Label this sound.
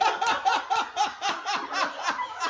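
laughter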